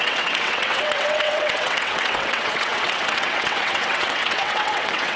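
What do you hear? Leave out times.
Audience applauding steadily, with scattered voices and cheers.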